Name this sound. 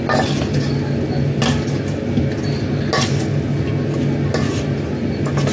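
spoon and bowl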